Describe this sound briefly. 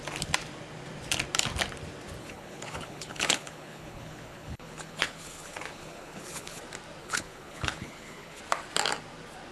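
Hard plastic play-dough mold trays and cookie cutters clicking and clattering as they are handled and set down, in irregular sharp knocks.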